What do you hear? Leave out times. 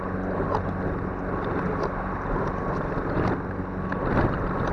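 Atlas 80V battery-powered self-propelled lawn mower running steadily while cutting grass: a constant electric motor and blade hum with scattered sharp ticks.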